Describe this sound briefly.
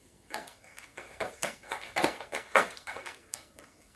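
Cat chewing and crunching a small snake it has caught.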